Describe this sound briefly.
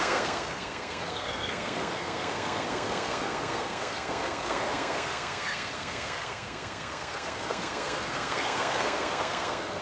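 Ocean surf washing onto a beach.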